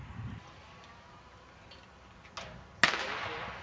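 A single sharp clack about three seconds in, trailing off in a short rattle, from the plastic vanes of a Vertec vertical-jump tester being struck. A softer click comes half a second before it.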